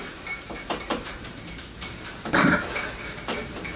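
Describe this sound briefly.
A man straining through a head-harness neck lift.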